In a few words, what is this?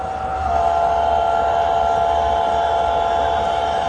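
model train horn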